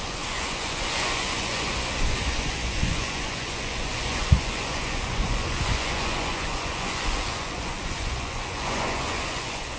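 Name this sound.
wind and rain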